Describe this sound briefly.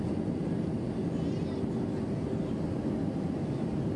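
Airbus A319 cabin noise during descent: the steady rush of the jet engines and airflow, heard from a seat over the wing.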